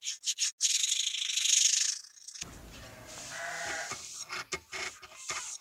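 Sandpaper rubbed back and forth in quick strokes along a steel cleaver blade forged from leaf spring, a dry, scratchy hiss. About two seconds in it gives way to softer rubbing as a cloth wipes the blade.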